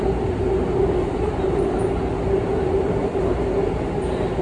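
Seoul Subway Line 2 electric train running at speed, heard from inside the carriage: a steady rumble of wheels and running gear with a steady hum.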